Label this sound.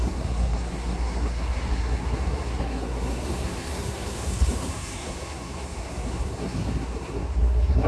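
passenger train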